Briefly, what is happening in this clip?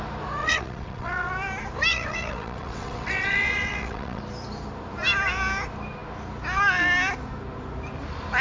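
Cat meowing again and again, about a dozen meows that bend up and down in pitch.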